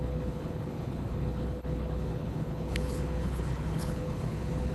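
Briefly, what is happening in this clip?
Steady cabin drone of a jet airliner climbing through cloud.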